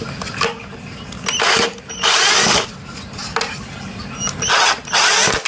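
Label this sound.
cordless drill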